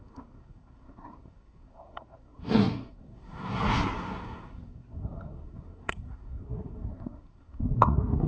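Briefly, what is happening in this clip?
Fishing gear handled on a plastic kayak.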